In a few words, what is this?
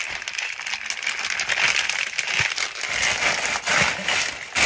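plastic bag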